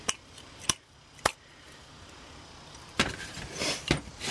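Three sharp separate metallic clicks, then a quick cluster of clicks and rattles about three seconds in: a bare aluminium carburetor body and small hand tools being handled and set down on a metal workbench tray.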